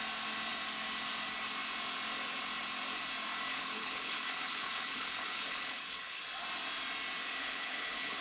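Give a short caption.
Metal lathe running fast with a motorcycle crankcase spinning in its chuck while the boring tool cuts out the cylinder opening: a steady machining whir with several constant pitches.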